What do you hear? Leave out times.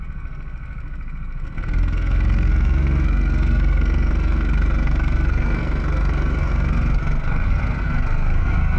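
Go-kart engines running, heard from on board a kart, a continuous drone with a strong low rumble.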